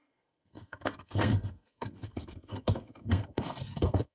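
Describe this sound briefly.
PVC pipe sections and fittings knocking and clacking against each other and the work surface as a 3/4-inch pipe frame is handled and pressed together. The thunks come in irregular clusters.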